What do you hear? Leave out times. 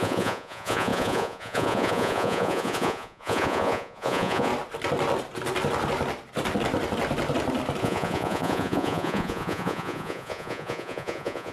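Improvised percussion on small household objects: a dense mix of rattling, scraping and clicking.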